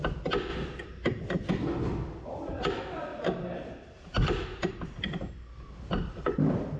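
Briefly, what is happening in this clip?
Metal clanks and clicks from a combine's slatted conveyor chain and its parts being handled during a repair.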